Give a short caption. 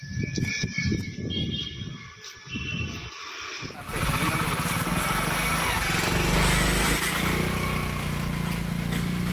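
Street noise from outdoor field audio: a motor vehicle engine running close by, with voices in the background.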